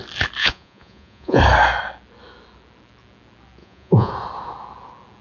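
A man breathing out hard and sighing after gulping down a glass of turmeric milk in one go: a short burst of breath with a couple of sharp clicks at the start, a loud breath out just under one and a half seconds in, and a longer sigh about three and a half seconds in that trails off.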